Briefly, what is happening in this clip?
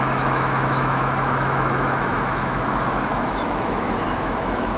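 Class 56 diesel locomotive 56094 approaching in the distance with a ballast train.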